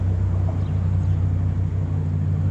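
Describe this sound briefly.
Narrowboat diesel engine running steadily at low revs, a constant low hum while the boat holds station.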